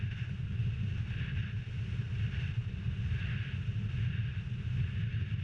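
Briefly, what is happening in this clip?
Motorcycle being ridden at road speed, heard from a helmet-mounted camera: a steady rush of wind over the helmet mixed with engine and road noise.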